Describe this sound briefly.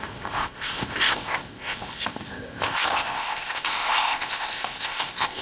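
Paper pages of a handmade junk journal being turned and handled: rustling and crinkling.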